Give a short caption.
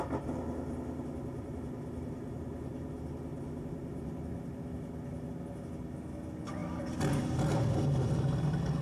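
Chevrolet Camaro SS 1LE's 6.2-litre V8 idling.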